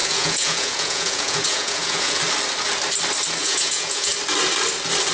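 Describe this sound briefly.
A long string of beads sliding off a table and pouring into a clear jar below.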